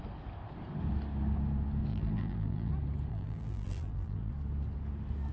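A steady low engine hum that grows louder about a second in and falls away just before the end, with a short hiss about two-thirds of the way through.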